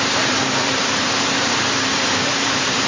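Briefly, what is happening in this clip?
Heller CNC four-roll hydraulic plate bending roll running steadily as it rolls a steel plate: an even machine hum with one steady droning tone over a broad hiss.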